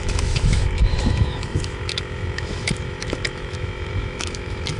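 Low wind rumble on the microphone with scattered sharp clicks and taps, as a small hooked fish is swung in on the line and grabbed beside the boat.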